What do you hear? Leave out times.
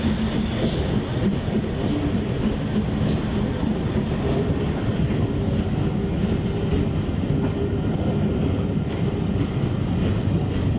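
Castle-class steam locomotive 7029 'Clun Castle' working hard, its exhaust beating sharply and evenly.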